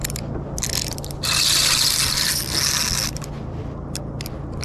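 Spinning reel being cranked to bring in a hooked catfish: a rough scraping noise that comes and goes in stretches, loudest for a couple of seconds in the middle, with a few light clicks.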